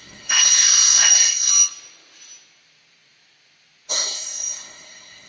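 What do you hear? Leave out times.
Double-head aluminium cutting machine working.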